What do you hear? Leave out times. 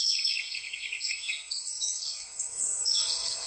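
Many small birds chirping and trilling in a busy, continuous chorus, over a soft steady hiss.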